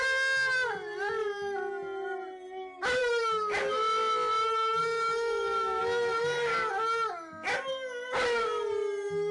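An Alaskan malamute and a white Siberian husky howling together in long, drawn-out howls. There are three howls of several seconds each. Each one slides up at the start and then holds its pitch, with short breaks between them.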